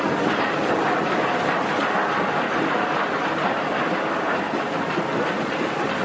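Wheel-type sand washing machine running, its steel bucket wheel turning through muddy sand-and-water slurry. The noise is loud and steady, with no pauses.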